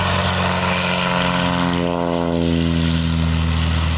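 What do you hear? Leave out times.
Socata TB-20 Trinidad's propeller and six-cylinder Lycoming engine on the takeoff run, a loud steady drone.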